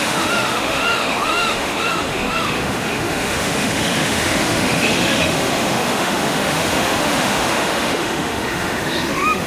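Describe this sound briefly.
Ocean surf washing steadily onto a sandy beach, with runs of short, repeated high calls from birds over it.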